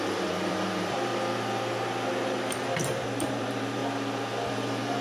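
LOTMAXX SC-10 Shark 3D printer running: a steady fan hum with a few steady motor tones that shift in pitch about a second in. A single sharp click about three seconds in.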